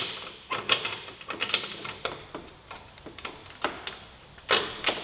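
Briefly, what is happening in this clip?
Irregular metallic clicks, rattles and clanks from a Suzuki GSX-R1000R's rear wheel and drive chain being worked loose by hand: the wheel is pushed forward in the swingarm so the chain slips off the sprocket.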